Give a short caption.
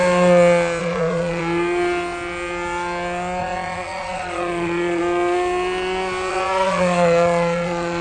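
Small two-stroke glow engine of a Sig Magnum control-line stunt plane running steadily in flight.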